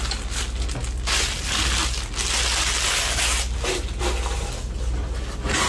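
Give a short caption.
Clear plastic bag crinkling and a small cardboard lockset box being torn open.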